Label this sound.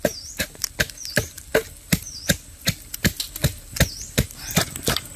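chopping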